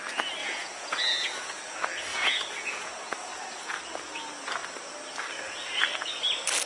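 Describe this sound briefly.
Rural outdoor ambience: a steady high-pitched insect drone, with many short bird chirps scattered through it and now and then the light steps of someone walking on a dirt path.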